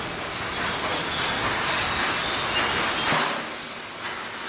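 Steady rumbling and rattling of a vehicle rolling over a rough dirt track, with a single clank about three seconds in, after which it goes a little quieter.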